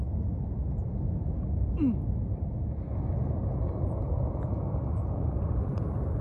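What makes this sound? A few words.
golf putter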